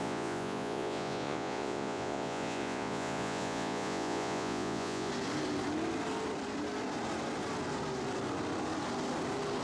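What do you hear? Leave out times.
A pack of IMCA Modified dirt-track race cars running at racing speed, their V8 engines blending into one loud, steady sound, with engine pitch rising and falling as cars go through the turns.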